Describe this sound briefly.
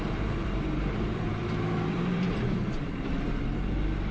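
New Holland TD75 tractor engine running, heard from inside the cab while it pulls a loaded grain trailer.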